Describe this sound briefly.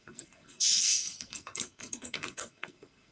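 Close handling noise: quick clicks, taps and scrapes of a plastic Bluetooth headset unit and its mount being pushed and fitted against a motorcycle helmet shell and liner.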